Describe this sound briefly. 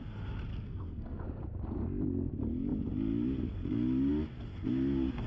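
Sherco enduro dirt bike engine under hard riding, revving up and falling back over and over as the throttle is worked on a muddy trail.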